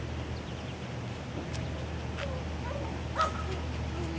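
Havanese puppy giving two short yips, one about three seconds in and one near the end.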